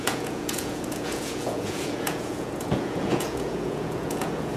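Steak searing in a cast-iron skillet, sizzling with small irregular pops and crackles, about one or two a second, over the steady hum of a range hood fan.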